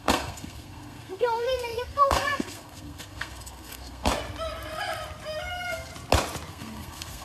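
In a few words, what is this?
digging tool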